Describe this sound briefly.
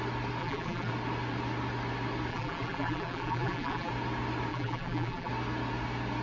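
Steady mechanical hum with a strong low drone and a faint higher whine, unchanging in level.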